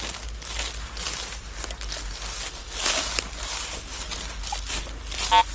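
Footsteps through dry leaf litter, then near the end three short, loud, buzzy beeps from a Garrett AT Pro metal detector signalling metal in the ground.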